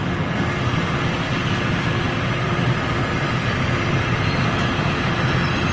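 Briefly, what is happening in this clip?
DE15 diesel-hydraulic locomotive's engine running steadily as it moves the 12-series trolley-train coaches slowly during shunting, growing gradually louder.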